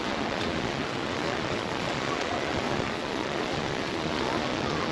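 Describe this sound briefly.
Ocean surf breaking and washing up a sandy beach, a steady, unbroken wash of waves.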